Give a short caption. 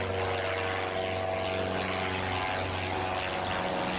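Piper PA-28-181 Archer II's four-cylinder Lycoming O-360 engine and propeller, climbing out after takeoff.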